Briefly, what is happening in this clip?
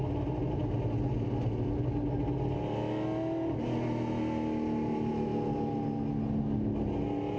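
V8 road-racing car's engine at racing speed, heard from inside the cockpit, its pitch rising and falling repeatedly as the car accelerates and slows through the corners.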